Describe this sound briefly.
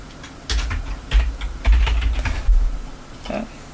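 Typing on a computer keyboard: a run of irregular single keystrokes, each a sharp click with a dull thud beneath it, as a material name is entered.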